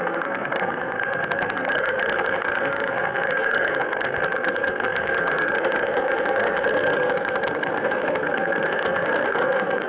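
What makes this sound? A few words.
scooter engine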